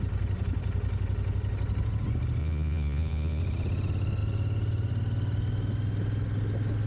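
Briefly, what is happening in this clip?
A vehicle in motion with a steady low rumble.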